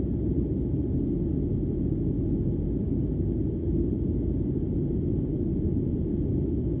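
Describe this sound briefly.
Steady low rumble of a jet airliner in flight as heard inside the passenger cabin: engine and airflow noise.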